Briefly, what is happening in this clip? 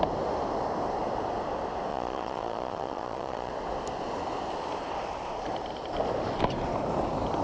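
Ocean surf washing and breaking around a wading angler.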